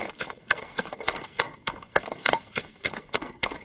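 A long pestle pounding peanuts and spice paste in a large mortar: steady knocks, about three to four a second.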